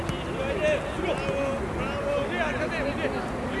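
Players and coaches shouting and calling across an open football training pitch, with a low rumble of wind on the microphone. A couple of sharp knocks come near the start.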